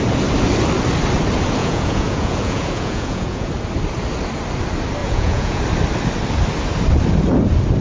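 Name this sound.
ocean waves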